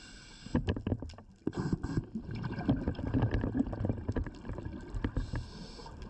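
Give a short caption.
Scuba regulator breathing underwater.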